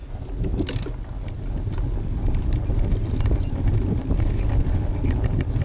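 Wind buffeting a bicycle-mounted camera's microphone, with rumble from the tyres on rough concrete and scattered clicks and rattles; it swells about half a second in as the bike gets moving.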